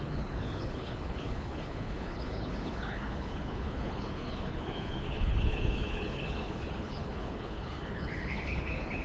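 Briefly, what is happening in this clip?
Outdoor ambience: wind rumbling on the microphone, swelling now and then, with birds calling here and there.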